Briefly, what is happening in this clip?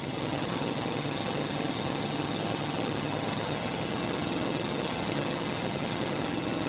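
2015 Harley-Davidson Sportster 72's air-cooled 1200 cc V-twin running at warm idle.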